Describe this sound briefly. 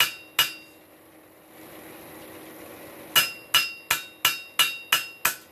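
Blacksmith's hammer striking a hot rail spike on a steel anvil, bending it into a hook.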